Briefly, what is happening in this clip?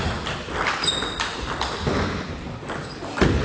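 Table tennis rallies: a celluloid ball clicking sharply off the bats and the table in quick back-and-forth exchanges, with a short pause between points. Background voices echo in a large hall.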